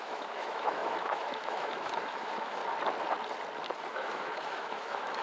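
Gravel bike tyres rolling over a dirt and gravel fire road: a steady crunching hiss with scattered small clicks from stones and rattles of the bike.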